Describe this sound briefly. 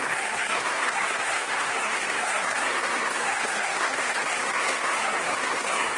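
A large audience applauding steadily in a standing ovation.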